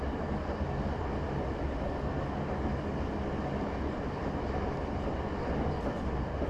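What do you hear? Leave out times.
Tokyo Metro 16000 series train heard from inside, running with a steady rolling rumble of wheels on rail.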